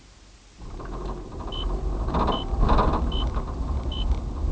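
Low rumble of a car driving, picked up by a dashcam inside it, coming in suddenly about half a second in. A short high beep repeats a little more than once a second over it.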